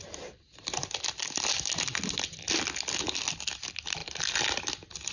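Foil wrapper of a baseball card pack crinkling and tearing as it is ripped open and pulled away from the cards. A brief hush about half a second in, then a busy crackle of many small sharp rustles.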